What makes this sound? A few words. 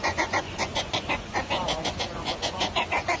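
bird chicks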